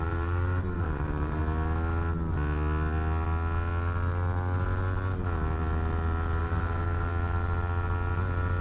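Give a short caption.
Sport motorcycle engine heard from the rider's seat.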